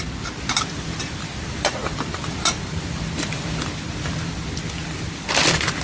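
A wood campfire crackling: sparse, sharp pops and ticks a second or so apart, with a short rustle about five and a half seconds in.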